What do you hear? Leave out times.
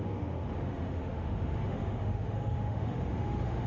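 Optare Solo SR single-deck bus heard from inside the saloon.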